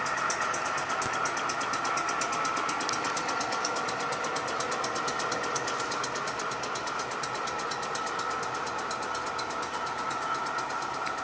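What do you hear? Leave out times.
PAMA OMA 805 gear shaping machine running, its drive and crank-driven cutter ram giving a steady mechanical running noise with a constant high tone.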